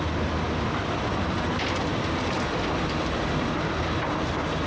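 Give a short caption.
Large tracked excavator's diesel engine running steadily with a deep drone.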